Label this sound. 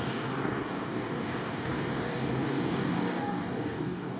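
tractor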